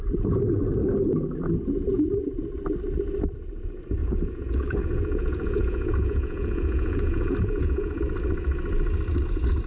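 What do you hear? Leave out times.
Muffled underwater water noise picked up by a camera in a waterproof housing: a dull, churning rumble with almost nothing high-pitched.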